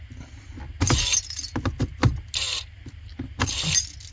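Clicks and short rattling bursts as the car key is handled and the Mercedes W204 electric steering lock's motor drives its locking bolt out, locking the steering.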